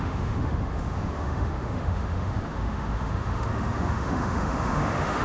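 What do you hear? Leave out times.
City street traffic: a steady rumble of car engines and tyres.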